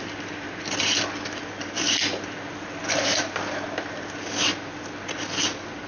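Peeled cucumber being twisted through a handheld pencil-sharpener-style vegetable slicer: faint cutting scrapes, about one a second, six in all.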